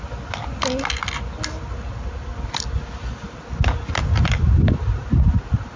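Sharp clicks from handling a Bear River BOA CO2 BB pistol and its magazine: a quick run of clicks about a second in, then single clicks and three more around four seconds, with low rumbling underneath near the end.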